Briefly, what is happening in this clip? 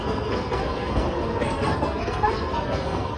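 Passenger carriages of a narrow-gauge heritage steam train rolling past close by, a steady rumble with the wheels clattering over the rail joints.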